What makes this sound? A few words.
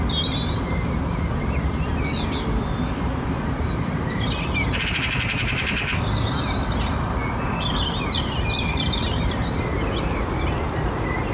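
magpie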